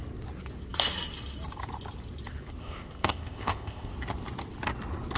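Quad roller skate wheels rolling on a concrete sidewalk: a steady low rumble broken by several sharp clacks, the loudest about a second in.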